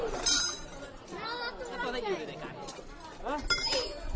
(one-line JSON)
{"title": "Marco Lampis- Mamoiada: after the Parade: voices and bells", "latitude": "40.22", "longitude": "9.28", "altitude": "642", "timezone": "GMT+1"}